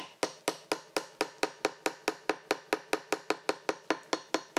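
A hammer gives rapid, light, even taps on a metal seal installer tool, about five taps a second, driving a prop shaft seal into an outboard lower unit's bearing carrier. The seal has already bottomed out, so these are final taps to seat it fully.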